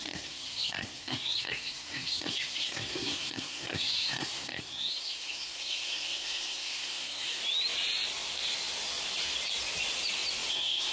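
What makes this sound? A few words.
peccary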